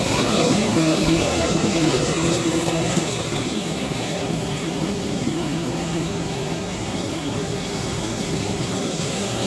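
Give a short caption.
Small petrol engines of backpack brush cutters running steadily as they trim grass.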